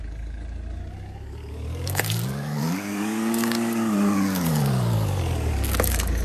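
Car tyre rolling over and crushing plastic toys, with sharp plastic cracks and snaps three times. Under them the car's engine rises and then falls in pitch as it pulls the car slowly forward.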